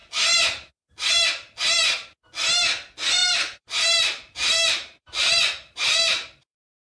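Sulphur-crested cockatoo giving ten harsh screeches in a row, about one every two-thirds of a second, that stop shortly before the end.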